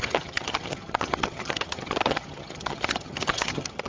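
Heavy hurricane rain falling, with many sharp drop hits close to the microphone over a steady hiss.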